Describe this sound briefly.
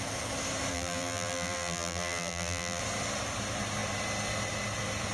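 Case IH 8010 combine harvester running while harvesting grain.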